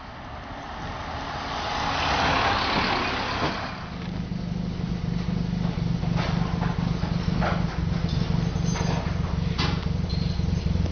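Mercedes-Benz recovery truck driving past, its engine and tyre noise swelling to a peak about two and a half seconds in and then fading. After that, a steady low rumble with a few scattered knocks.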